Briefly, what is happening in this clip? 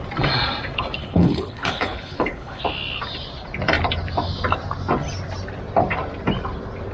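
Irregular clicks and knocks of long-nose pliers and a fish gripper working a lure out of a northern pike's mouth against a metal boat.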